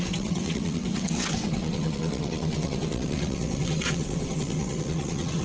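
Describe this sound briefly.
Isuzu Elf light truck's diesel engine idling steadily with the engine bay open, run to circulate water through the freshly repaired and refilled radiator and check it for leaks.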